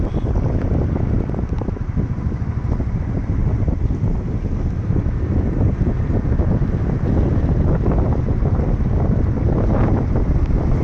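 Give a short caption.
Wind buffeting the microphone of a camera carried on a moving motorcycle: a loud, continuous rush that flutters in gusts, mixed with the bike's road noise.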